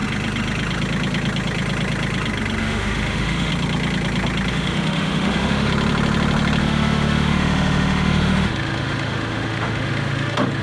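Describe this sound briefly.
A compact tractor's engine running, heard from the operator's seat.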